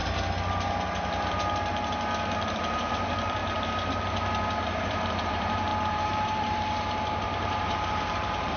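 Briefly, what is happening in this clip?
Class 67 diesel-electric locomotive and its coaches pulling out under power.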